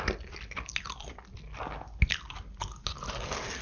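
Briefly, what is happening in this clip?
A person biting and chewing Krispy Kreme glazed doughnuts: a steady run of small mouth clicks and chewing sounds.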